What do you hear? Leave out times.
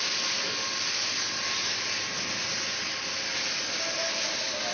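A loud, steady hiss.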